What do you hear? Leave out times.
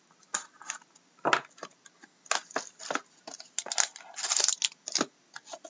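A trading-card box being cut and prised open by hand: scattered clicks, taps and scrapes of cardboard and packaging.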